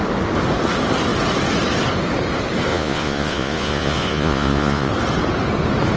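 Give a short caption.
Wind buffeting a phone's microphone over the steady rush of breaking surf.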